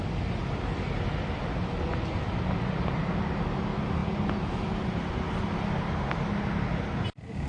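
Steady city traffic rumble, with no single vehicle standing out; it cuts off suddenly near the end.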